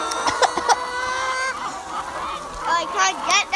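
A flock of brown laying hens clucking and calling, with long drawn-out calls at first, a few sharp taps about half a second in, and a quick run of short squawks near the end.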